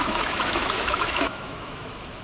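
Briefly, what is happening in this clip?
Water trickling and splashing.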